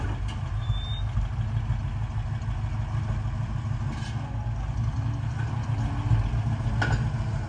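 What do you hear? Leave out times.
Toyota Land Cruiser 60-series engine running at low speed as the truck is backed down off a car-hauler trailer and driven away, with a few faint knocks along the way.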